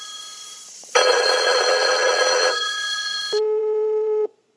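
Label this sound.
telephone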